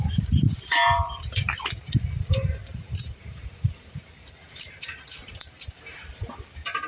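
Light clinks and taps of a metal spoon against metal cookware, with a short ringing clink about half a second in and another near the end, over low handling bumps.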